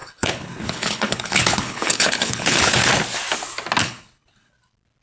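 A folded paper instruction sheet being unfolded and handled, crinkling for about four seconds and then stopping.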